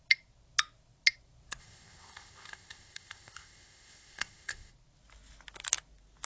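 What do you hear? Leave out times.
Close-miked handling of small plastic cosmetic tools and packaging during a liquid lipstick repair.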